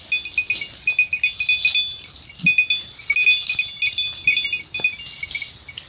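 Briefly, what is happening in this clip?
Small metal bells on goats' collars ringing in an irregular, jingling pattern as the goats move their heads while browsing on shrubs.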